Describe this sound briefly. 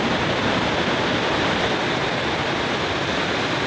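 Heavy surf breaking.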